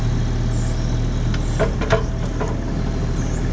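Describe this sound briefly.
Diesel engine of a compact earthmoving machine running steadily.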